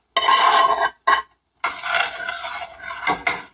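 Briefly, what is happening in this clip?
A metal spoon clinking and scraping against cookware as tadka is emptied from a small pan into a stainless steel pressure cooker of dal and stirred in.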